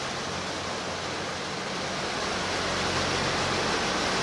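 Steady, even background hiss of the hall's ambience, with a faint low hum and no distinct events.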